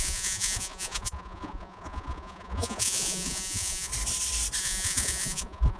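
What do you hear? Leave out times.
Compressed-air paint spray gun hissing in stretches as the trigger is pulled and released while spraying paint.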